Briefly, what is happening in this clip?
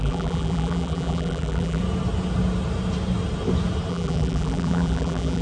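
Steady low rumble and engine hum of a city bus in motion, heard from inside the passenger cabin.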